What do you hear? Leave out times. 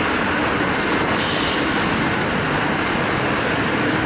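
Mercedes-Benz aerial ladder fire truck's diesel engine running loud as it pulls out.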